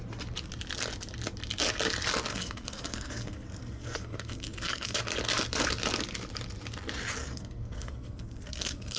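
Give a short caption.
2014 Panini Elite Extra Edition baseball card packs being handled and opened.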